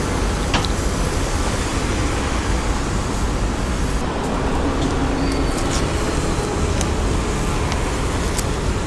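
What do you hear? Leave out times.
Steady roadside traffic noise.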